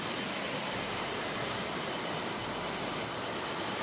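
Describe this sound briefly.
Fast, muddy mountain river rushing loudly below a suspension bridge.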